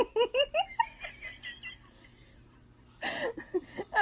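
High-pitched giggling laughter in quick rising bursts for about a second, then a quiet stretch, and another loud burst of laughing voice near the end.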